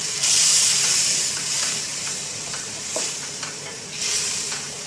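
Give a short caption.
Ground tomato sizzling in hot oil with fried onions and spices in a karahi, stirred with a wooden spatula that scrapes and taps the pan.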